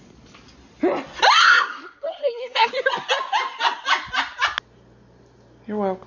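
A loud cry from a person, sliding up in pitch and back down, then quick bursts of laughter, about four a second, that cut off suddenly near the end.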